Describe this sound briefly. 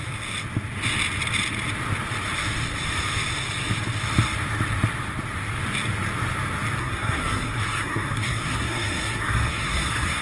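Skis running down packed spring snow, a steady hiss of snow under the skis with wind rushing over the microphone.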